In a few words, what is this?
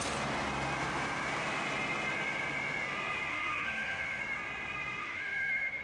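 siren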